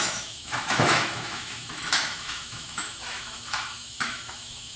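Irregular light knocks, scrapes and rustles of someone moving about and handling small parts, the loudest about a second in and a sharp one just after two seconds.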